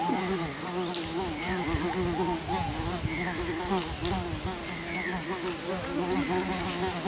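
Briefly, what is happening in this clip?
Insects buzzing, a wavering hum under a steady high insect drone.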